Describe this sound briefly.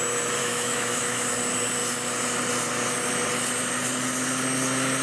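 Radio-controlled scale model helicopters running up on the ground: a steady high whine that slowly rises in pitch.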